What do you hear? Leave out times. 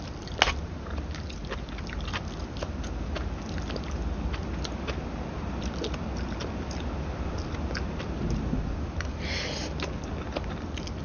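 Eating Samyang spicy instant noodles with a fork from a metal pot: chewing and slurping, with the fork clinking and scraping in the pot.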